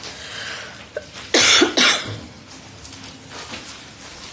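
A woman coughing twice in quick succession, about one and a half seconds in.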